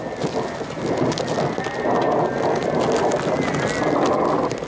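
Greenworks Pro 60V electric zero-turn riding mower driving over grass with its cutting blades off. The quiet electric drive is covered by a crackling rustle of the tyres crushing the grass, which grows louder as the mower approaches.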